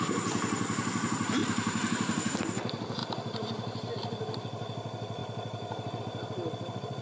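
A small engine, motorcycle-like, running with a steady rapid pulse, slowly fading toward the end, with a thin steady high whine above it.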